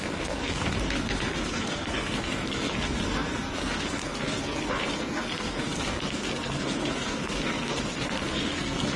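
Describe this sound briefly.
Steady tropical rain falling on rainforest foliage.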